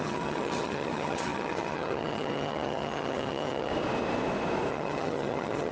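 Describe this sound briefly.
R32 subway car train pulling out of an underground station and running past at close range.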